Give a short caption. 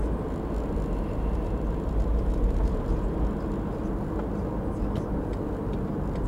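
Diesel car engine and road noise heard from inside the cabin while driving on a town road: a steady, loud low drone.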